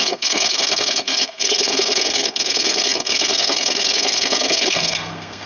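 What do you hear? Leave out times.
The protruding end of a bolt being cut off flush with the face of a metal cowling.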